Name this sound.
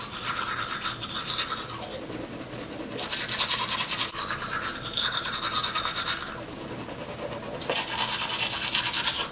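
toothbrush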